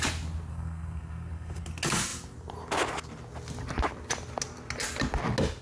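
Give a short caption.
Powder-coating oven running with a low steady hum, heating primed aluminium doors.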